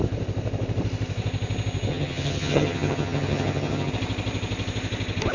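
Snowmobile engine idling with a steady, even pulse, and a brief louder swell about two and a half seconds in.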